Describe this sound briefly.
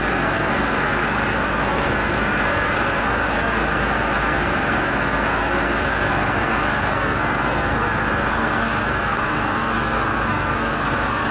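Fire engines' diesel engines running steadily, with a steady hiss over the engine sound.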